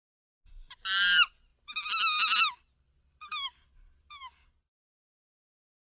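Four bird calls: two longer, loud ones beginning about a second in, then two short, fainter ones, each dropping in pitch at its end.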